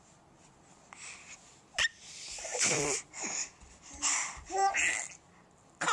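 A baby's short breathy squeals and shrieks, five or six bursts close to the microphone, one ending in a falling squeal. A sharp click comes just before the first burst.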